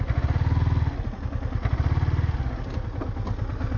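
Sports motorcycle engine revved in bursts of about a second as the bike is worked up a steep rocky off-road slope, with a few sharp knocks a little over three seconds in.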